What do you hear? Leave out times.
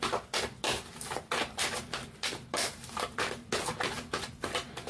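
A deck of tarot cards being shuffled by hand.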